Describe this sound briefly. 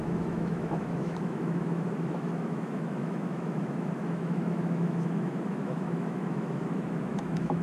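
Steady hum of a boat engine running.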